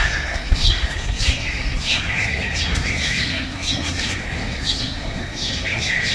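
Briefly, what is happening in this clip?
Many small birds chirping and twittering together in a dense, continuous chorus of short high calls.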